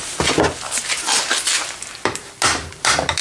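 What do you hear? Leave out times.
Steel pick or screwdriver clicking and scraping against a locking ring and the aluminium transfer case around the input bearing, prying the ring out of old RTV sealant. The metal-on-metal clinks and longer scrapes come irregularly.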